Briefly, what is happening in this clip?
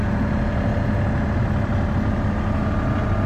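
ASV RT-40 tracked skid steer's diesel engine running steadily, heard from inside the cab, with a few sharp clanks and knocks as the machine works.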